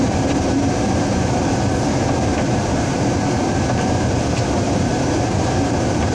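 Train running steadily on the rails, heard from on board: an even rumble with a few faint clicks.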